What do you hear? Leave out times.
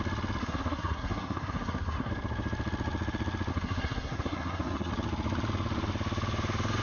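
Dual-sport motorcycle engine running steadily under way on a dirt track.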